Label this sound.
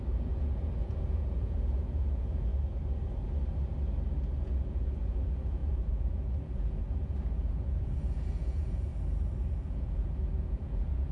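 locomotive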